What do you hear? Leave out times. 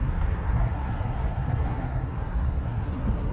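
Wind noise on the microphone under steady road traffic.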